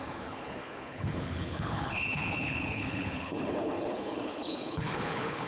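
A referee's whistle gives one steady blast about a second long, then a volleyball is struck several times, sharp hits about a second apart.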